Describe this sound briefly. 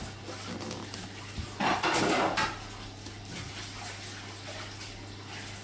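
Metal spoon scraping through firm chocolate ice cream and knocking against the sides of a paper pint tub, in a few short bouts over a steady low hum.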